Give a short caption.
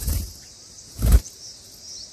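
Steady high-pitched insect chorus of crickets or cicadas droning throughout.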